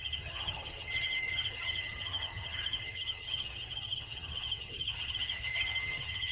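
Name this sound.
insects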